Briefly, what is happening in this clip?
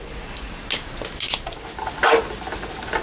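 Screwdriver clicks and small plastic knocks as terminal screws are tightened and the cover is pressed onto a plastic electrical box.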